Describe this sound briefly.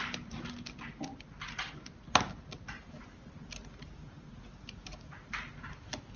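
A mirror cube being turned by hand on a stone countertop: quick, irregular clicks and clacks of the layers turning.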